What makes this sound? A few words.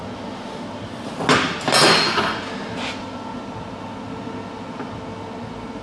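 metal clank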